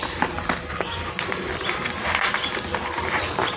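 Taped cardboard packaging handled and worked open by hand: irregular crackles, scrapes and taps of the cardboard and tape.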